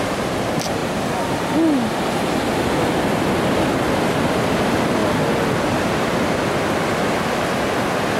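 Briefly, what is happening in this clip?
Ocean surf breaking on a sandy beach.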